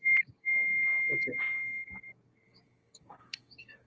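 A short high-pitched beep followed by a longer steady tone at the same pitch, lasting about a second and a half before trailing off, from a participant's audio on a video call.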